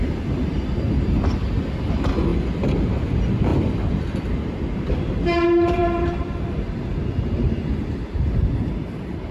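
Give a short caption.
Soviet-era ER2 electric train rolling slowly through the depot tracks, with a steady low rumble and scattered clicks as its wheels cross rail joints.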